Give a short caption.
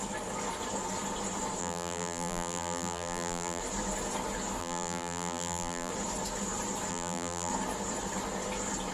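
Goldfish aquarium water running and splashing steadily, as from the tank's circulating water, with a steady hum underneath.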